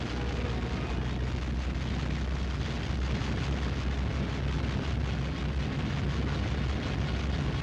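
Loud, steady roar of a piston aircraft engine, a deep drone with a rushing noise over it and no breaks.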